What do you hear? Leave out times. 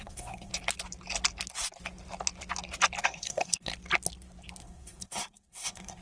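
Close-miked eating: crunchy bites and wet chewing of red-glazed fried chicken, a dense run of crackles and clicks broken by a few short silent gaps.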